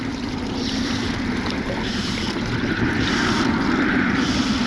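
Steady wind noise on the microphone, with four or so short hissing swishes of fly line being stripped in by hand while a hooked bluegill is played on a fly rod.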